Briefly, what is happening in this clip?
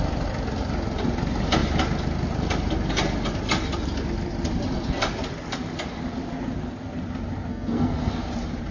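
Old Clark forklift's engine running steadily as it drives across concrete carrying a pallet of bags, with sharp knocks and clanks now and then.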